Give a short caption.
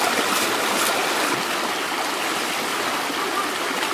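Shallow river water rushing steadily over rocks.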